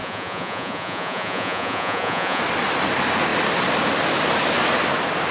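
A steady rushing hiss with no tones, slowly growing louder.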